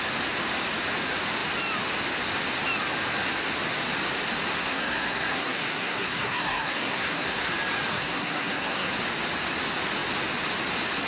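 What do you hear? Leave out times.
Brooks Falls: river water rushing over the falls in a steady, unbroken roar.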